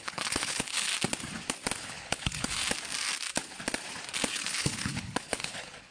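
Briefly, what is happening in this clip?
Fireworks display: aerial shells bursting in quick succession, many sharp bangs over dense crackling.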